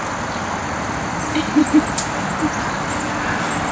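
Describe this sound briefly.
A small bird chirping.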